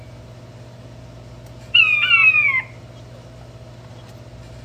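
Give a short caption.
Button quail (mini quail) crowing.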